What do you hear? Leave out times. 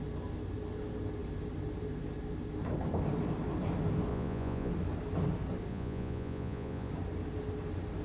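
Cabin of a Bombardier Wenhu Line metro car standing at a station platform: the car's equipment hums steadily.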